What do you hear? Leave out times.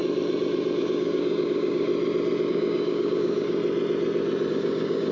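Diesel truck engine sound from an RC truck's sound unit, idling steadily with a fast, even beat.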